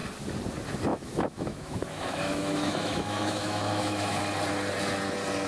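Outboard motor on a small open boat running at high speed as the boat passes close by, its steady engine note coming in strongly about two seconds in. Before that, wind gusts buffet the microphone.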